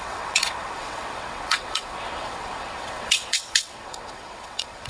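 Sharp metallic clicks of a small steel socket extension being handled and fitted: one click, then two, then three in quick succession.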